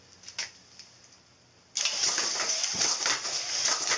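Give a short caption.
Mechanical clatter and sharp clicks from a catapult rig driven by a choo choo quick release mechanism. It comes in four loud stretches that each start suddenly, with a low steady hum in between.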